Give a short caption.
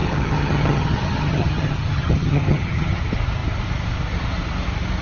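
Motorcycle running steadily while being ridden along a street, its engine rumble mixed with road and traffic noise.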